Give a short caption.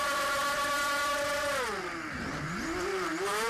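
Multirotor drone's motors and propellers whining steadily, heard from the onboard camera over rushing wind.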